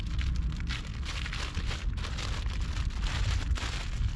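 Rustling and crinkling of the t-shirt's plastic packaging as it is handled and opened, an uneven crackly hiss over a low steady rumble.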